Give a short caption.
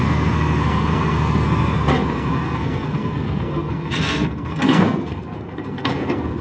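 Tractor engine running steadily while the hydraulic tipper trailer unloads sand.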